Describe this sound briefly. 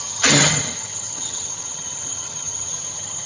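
A gas stove burner being lit under a wok: a few light clicks.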